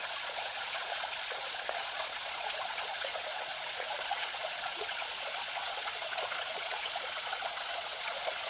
種瓜坑溪, 成功里 - In the middle of a small stream
Small streams, In the middle of a small stream
Zoom H2n MS+ XY+Spatial audio
Nantou County, Taiwan, 27 July